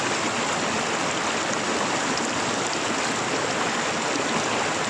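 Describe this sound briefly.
Running water of a small stream, a steady even rush with no breaks.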